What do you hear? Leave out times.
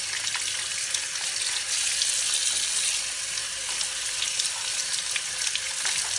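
Kitchen tap running steadily into a sink as pomegranates are washed under the stream, with a few light knocks as the fruit is handled.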